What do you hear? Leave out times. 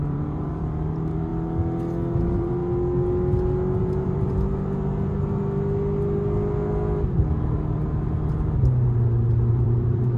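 2020 Audi S3's turbocharged 2.0-litre four-cylinder engine accelerating hard, heard from inside the cabin.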